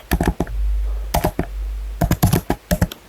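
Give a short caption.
Typing on a computer keyboard.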